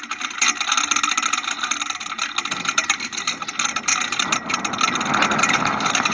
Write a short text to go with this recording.
flagstaff, contact mic recording, the city, the country & me: november 25, 2012